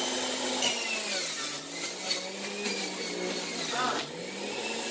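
Electric juicer motor running, its pitch dropping under load about a second in as celery stalks are pushed down the feed chute and ground up with a crunching noise. The motor picks back up to speed near the end.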